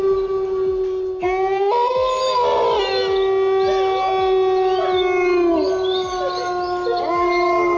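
Canine howling in chorus: one long held note, with more voices joining about one and a half seconds in, overlapping with slow rising and falling glides, and cutting off abruptly near the end.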